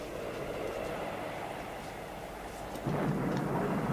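Dining-table ambience: a steady background hiss with a few faint cutlery clinks. About three seconds in it steps up abruptly to a louder, deeper steady rumble.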